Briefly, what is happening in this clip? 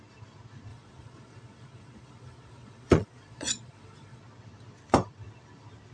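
A cleaver-style kitchen knife chopping through white button mushrooms onto a wooden cutting board.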